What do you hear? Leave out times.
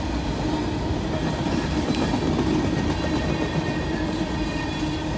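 Freight train of coal hopper cars rolling past close by: a steady loud rumble and clatter of wheels on the rails, with a steady droning tone underneath.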